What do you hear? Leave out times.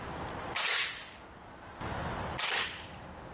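Ruger Air Magnum break-barrel spring-piston air rifle, fitted with a .25 calibre barrel, firing shot after shot.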